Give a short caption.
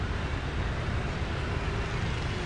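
Steady low rumble of street traffic and the bus's own running, heard from the open top deck of a double-decker tour bus.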